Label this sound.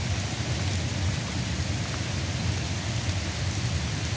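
rain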